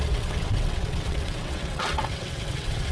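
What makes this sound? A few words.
rooster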